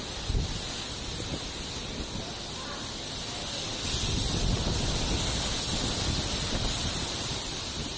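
Cyclone wind blowing hard: a steady rushing noise with gusts buffeting the microphone, growing louder about three and a half seconds in.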